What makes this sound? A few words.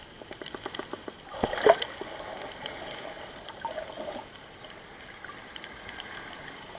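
water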